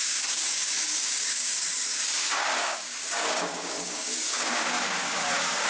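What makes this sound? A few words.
shower spray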